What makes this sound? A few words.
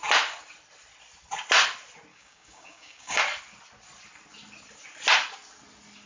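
knife chopping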